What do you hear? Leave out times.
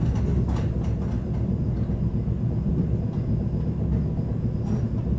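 Korail passenger train running along the track, heard from inside the carriage: a steady low rumble with scattered sharp clicks from the wheels on the rails.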